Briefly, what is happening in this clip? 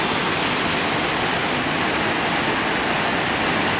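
Steady rushing of water gushing from a dam's outlet into the river pool below.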